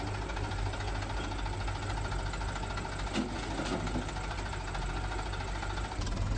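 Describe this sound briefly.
Diesel engines of an HMT 3522 tractor (2340 cc) and a JCB 3DX backhoe loader running together in a steady, low chugging, with a few short knocks from the digging work later on.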